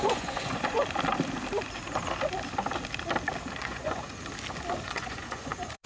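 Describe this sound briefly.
Chickens clucking: many short, scattered clucks and clicks.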